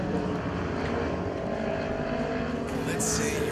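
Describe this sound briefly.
Lightning Sprint cars' 1000cc motorcycle engines running at easy, low revs on a slow lap after the finish. One car's engine note sinks and fades as it moves away past the stands, with others heard faintly across the track.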